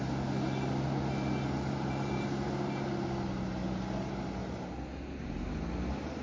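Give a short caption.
JCB 3DX Super backhoe loader's diesel engine working under load as its front bucket pushes earth.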